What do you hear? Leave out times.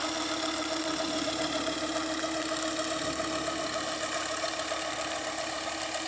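A long-tail river boat's engine chugging steadily as the boat passes, its pitch drifting slightly as it moves away, over the steady hiss of heavy rain on the water.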